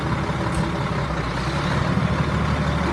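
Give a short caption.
Freightliner water truck's diesel engine idling steadily.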